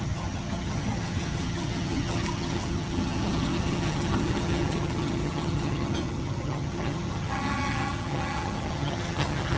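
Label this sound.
traffic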